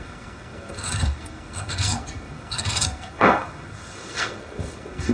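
Large tailor's shears cutting through two layers of fabric, a few faint snipping strokes about a second apart, with a sharper snip about three and a half seconds in.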